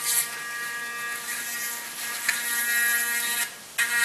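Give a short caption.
Oclean Air 2 sonic electric toothbrush running on teeth fitted with braces: a faint, steady buzz.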